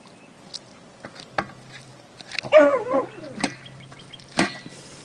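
A dog whines briefly about two and a half seconds in, wanting the meat. Around it come a few sharp clinks of a metal fork against a stainless steel platter, the loudest one ringing near the end.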